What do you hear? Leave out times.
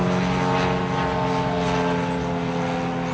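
Single-cylinder two-stroke RCGF 55cc gas engine and propeller of a giant-scale RC aerobatic plane in flight. The note rises and falls with throttle changes and the plane's passes.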